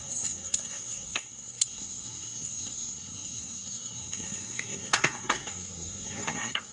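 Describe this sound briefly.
Steady high chirring of insects, with scattered light clicks and knocks from the aluminium frame and slats of a folding camp table being put together.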